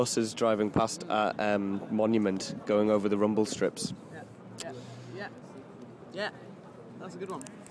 Sonic Memories, interview series. Asking people memories about sound.